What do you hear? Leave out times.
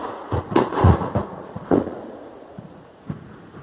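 Tennis balls struck by rackets and bouncing on the court in a reverberant indoor hall: sharp, echoing hits in several short rallies.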